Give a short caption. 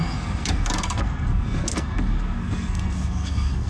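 Ratchet wrench working a 12 mm shift-linkage bolt: scattered clicks and knocks as the socket is fitted and turned.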